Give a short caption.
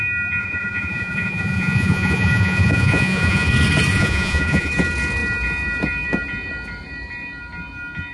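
Level-crossing warning bells ringing steadily with a fast repeating pattern while the boom gate is down.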